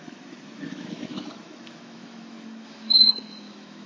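Chalk scratching and tapping on a blackboard as lines are drawn, then a brief, loud, high-pitched chalk squeak about three seconds in.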